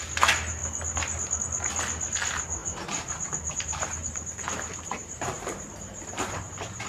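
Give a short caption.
Footsteps on a debris-strewn floor, with irregular scattered knocks, over a steady high-pitched tone.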